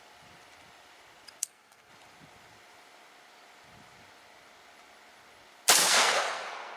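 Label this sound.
rifle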